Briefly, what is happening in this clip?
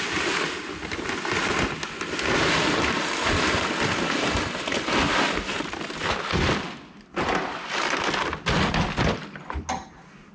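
Magnesium chloride (Mag) dust-control flakes poured from a plastic sack into a tow-behind broadcast spreader's hopper: a steady rushing hiss of pouring flakes in two long pours, with crinkling of the bag.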